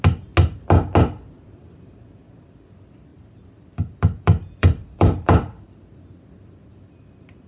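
Soft-headed mallet tapping brass nails into a vintage pachinko machine's wooden playfield: two runs of about six quick taps, each run getting harder toward the last blow, with a pause of a couple of seconds between them.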